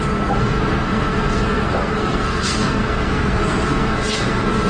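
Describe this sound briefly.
Commercial planetary stand mixer running steadily, its wire whisk beating batter in a stainless steel bowl, a constant motor hum with a faint steady whine. Occasional light clicks and knocks of metal bowls and utensils.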